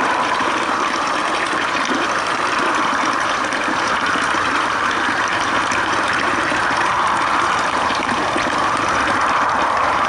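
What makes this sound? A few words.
flowing water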